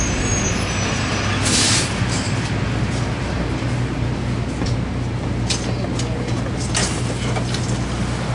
Montreal: Ave du Parc: Beaubien to Bernard (bus) - Ave du Parc: Beaubien to Bernard (bus)
equipment used: zoom h2
I sat on a bus that squeaked like crazy.